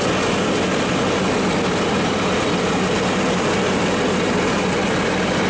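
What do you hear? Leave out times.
John Deere L108 riding mower's 18.5 hp OHV engine started on the key.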